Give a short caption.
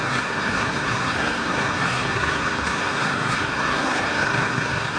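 Portable petrol generator engine running steadily under load.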